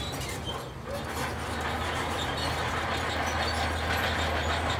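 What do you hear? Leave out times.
Heavy diesel earthmoving machinery working.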